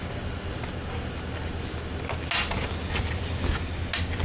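Small craft scissors snipping red cardstock a few times as envelope flap corners are trimmed, with the paper handled between cuts; the sharpest snip comes about two and a half seconds in.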